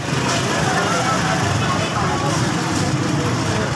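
Busy street-market ambience: a small motorcycle engine running close by, with the chatter of a crowd of voices underneath.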